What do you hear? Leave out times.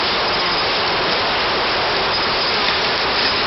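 Honeybees humming steadily around an open hive.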